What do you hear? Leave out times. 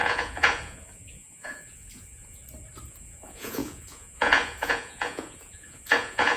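Plates and tableware clinking and scraping as someone eats by hand, in several short clusters of sharp clicks.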